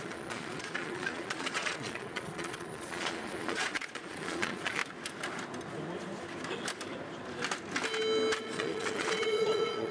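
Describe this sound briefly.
Table hockey being played: rapid clattering and clicking of the rods, plastic player figures and puck against the table.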